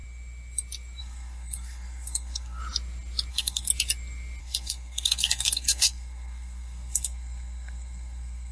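Computer keyboard keystrokes and mouse clicks. Scattered clicks lead into two quick runs of typing in the middle, and a final double click comes near the end.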